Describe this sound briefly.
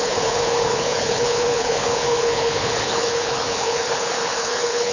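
Pneumatic insulation-spraying (flocage) machine blowing fibrous material out through a hose.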